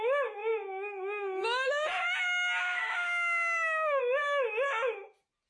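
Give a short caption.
Husky howling.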